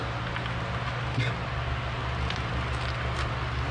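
Steady low background hum with a few faint clicks and one sharper tap about one and a half seconds in, from a vinyl decal being handled and pressed onto a car's window glass with its paper backing.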